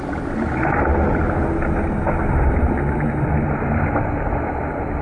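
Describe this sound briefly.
Monkeys splashing as they jump into and swim through a concrete pool.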